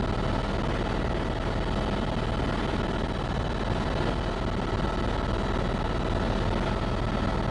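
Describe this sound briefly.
Cabin noise inside a tour helicopter in flight: a loud, steady drone of engine and rotor with an even whine over it.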